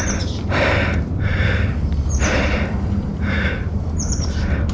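A person breathing hard after riding, one noisy breath about every second, over a steady low rumble.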